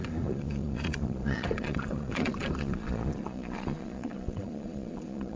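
Fishing boat on the water: a steady low hum under water and wind noise, with one short sharp knock about two seconds in.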